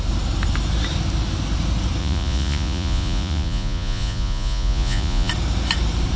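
Small brass wire brush scrubbing corrosion off the copper windings of a brushless fan motor's stator: faint scratching with a few sharp clicks, over a steady low rumble.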